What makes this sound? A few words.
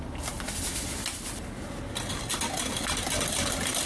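mixing bowl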